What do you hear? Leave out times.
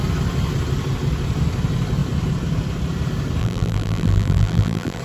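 Cummins 6.7-litre inline-six turbo diesel of a Ram 5500 tow truck idling steadily with a low, even hum.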